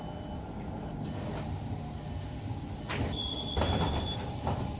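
Bus engine and road rumble heard from inside as the bus pulls up and stops, with a high two-tone brake squeal lasting about a second, around three seconds in.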